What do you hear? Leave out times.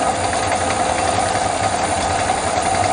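Metal lathe running steadily, its spindle turning at about 500 rpm, with a continuous even mechanical hum.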